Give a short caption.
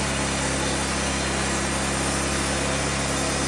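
Wood-Mizer LT50 Wide bandsaw mill running steadily, its engine humming while the band blade saws through a red oak log as the saw head travels along it.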